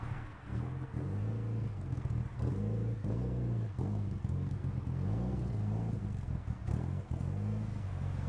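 Loud car engine running at low revs, its pitch rising and falling gently about once a second as the throttle is eased on and off.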